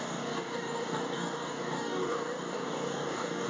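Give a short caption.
Vintage Jaeger cement mixer running steadily: its small engine chugs while the drum turns a gravelly concrete mix, with occasional knocks as the mix tumbles.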